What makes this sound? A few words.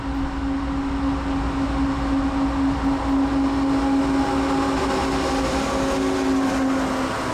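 diesel locomotive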